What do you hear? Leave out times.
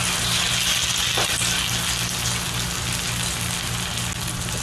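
Egg-coated eggplant omelette frying in shallow oil in a cast-iron skillet.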